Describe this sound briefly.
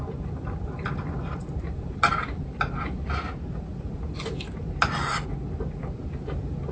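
Chopsticks and tableware clicking during a meal: a handful of separate light clicks over near silence.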